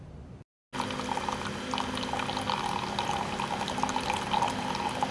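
Keurig single-serve coffee maker dispensing brewed coffee into a ceramic mug: a steady stream of liquid with uneven splashes. It comes in loudly about a second in, after a brief silence.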